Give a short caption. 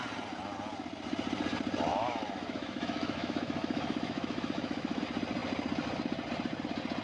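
Homemade engine-driven circular sawmill ripping an old mahogany log lengthwise. The engine runs steadily under the whine of the large blade, whose pitch sags and recovers again and again as it bites through the wood.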